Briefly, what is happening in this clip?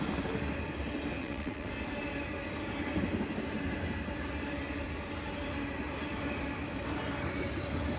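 Heavy loaded potash unit train of covered hopper cars passing at speed close by: a steady rumble and clatter of steel wheels on the rails.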